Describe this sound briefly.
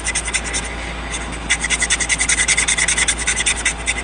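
Sharpie permanent marker scribbling quickly back and forth on paper to colour in a shape.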